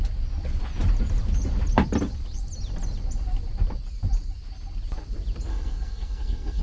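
Mitsubishi L300 minibus rolling slowly as it is pushed by hand to bump-start it, its battery flat: a steady low rumble of tyres and body, with a louder knock about one and a half seconds in and short high chirps throughout.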